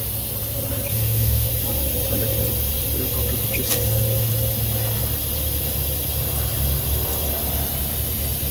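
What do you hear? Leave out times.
Water spraying steadily from pressurised drip-irrigation drippers and a leaking branch-off onto a wooden deck, over a continuous low rumble.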